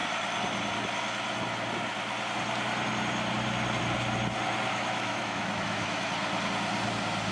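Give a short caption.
Heavy dump truck's diesel engine running under load while its hydraulic bed tips up and the sand load slides out.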